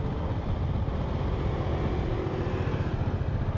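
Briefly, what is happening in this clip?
Motorbike engine running steadily while riding, with a fast even pulsing under a haze of wind and road noise.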